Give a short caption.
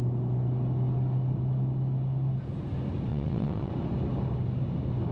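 Honda Civic Type R FL5's 2.0-litre turbocharged four-cylinder cruising in sixth gear, heard from inside the cabin: a steady low exhaust drone over tyre and road noise, through a Spoon N1 muffler with both resonators deleted.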